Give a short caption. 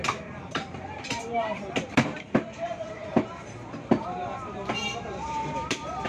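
Butcher's knife knocking and chopping against a wooden chopping block as beef is cut, a run of irregular sharp knocks, with people talking in the background.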